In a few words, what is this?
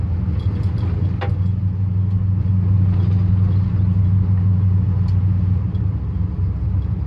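truck engine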